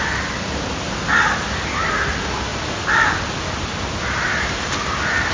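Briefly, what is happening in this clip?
Crows cawing, faint and repeated: a string of short harsh caws.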